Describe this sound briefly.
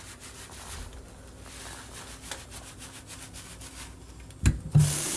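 Gloved hands scrubbing neutralizing shampoo lather through short hair, a run of fast, uneven rubbing strokes.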